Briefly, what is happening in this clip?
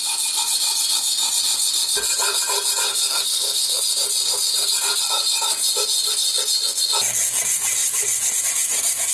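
A stiff hand brush scrubbing rust off the metal parts of an antique oil lamp in rapid back-and-forth strokes, a continuous dry scratching.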